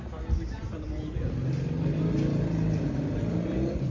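A motor vehicle's engine running at a steady pitch, growing louder from about halfway through as it comes close. People's voices are mixed in, with a single knock near the start.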